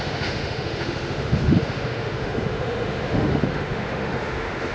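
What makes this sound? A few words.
street traffic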